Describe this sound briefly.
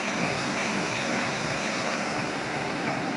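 River water rushing over rocks and shallow rapids, a steady even rushing noise.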